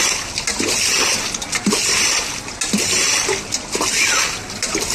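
Muddy water being bailed with a metal bowl: repeated scoops and splashes, roughly one a second.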